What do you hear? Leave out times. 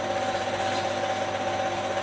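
Steady mechanical whirr with a constant hum of several held tones over an even hiss, unchanging throughout.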